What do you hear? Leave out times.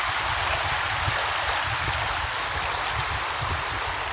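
Small waves washing in on the shore.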